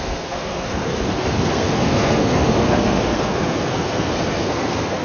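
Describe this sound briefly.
Ocean surf: a wave breaking and washing up the beach.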